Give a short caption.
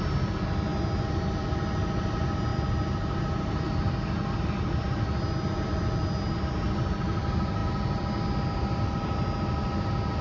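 Helicopter in flight: a loud, steady drone of rotor and engine, with a few thin steady whining tones over it and no change in pitch or level.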